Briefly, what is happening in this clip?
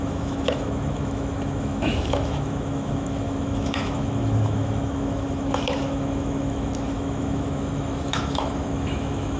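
A metal spoon stirring chopped salad and yogurt in an enamel bowl: soft squelching.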